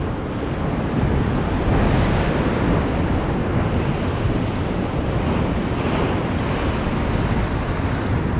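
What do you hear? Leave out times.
Rough North Sea surf washing against rocks, with gusting wind buffeting the microphone.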